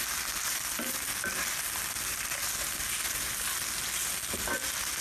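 Plant-based mock chicken and onions sizzling in oil in an enameled cast-iron braiser as they are stirred: a steady hiss, with three short clinks of the utensil against the pan, two about half a second in and one near the end.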